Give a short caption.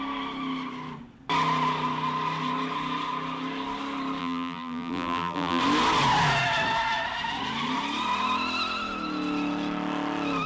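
Car engine held at high revs in a burnout, its note rising and falling with the throttle while the spinning tyres squeal.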